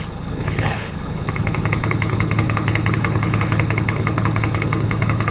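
Small air compressor running with a steady hum and a fast, even pulsing that sets in about one and a half seconds in, supplying air to a hose-fed spray gun. Short spray hisses come in the first second.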